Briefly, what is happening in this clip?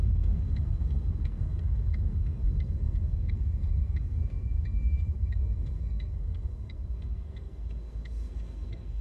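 Car cabin interior while driving on city roads.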